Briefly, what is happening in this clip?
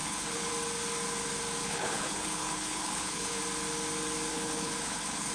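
Microwave oven door endurance tester cycling the oven door.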